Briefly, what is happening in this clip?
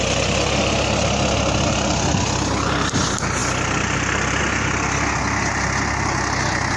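Swaraj 960 tractor's diesel engine running steadily under load while its rotavator churns through wet soil.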